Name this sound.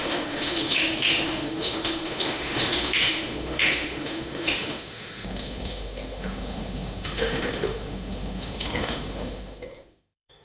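water tap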